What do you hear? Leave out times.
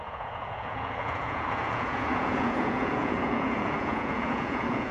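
Nishitetsu 5000-series electric commuter train, two sets coupled, passing on a ballasted track.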